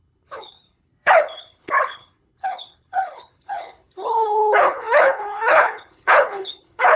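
Wolfhound puppy howling in a run of about a dozen short yipping calls, many dropping in pitch, with one longer held note about three and a half seconds in.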